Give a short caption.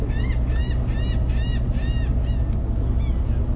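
Fishing boat's engine running with a steady low hum.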